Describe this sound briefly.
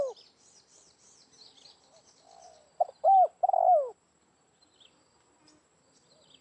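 Spotted dove cooing.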